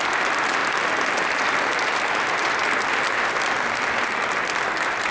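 Congregation applauding: many hands clapping in a dense, steady patter.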